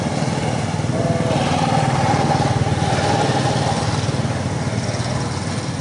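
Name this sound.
vehicle engine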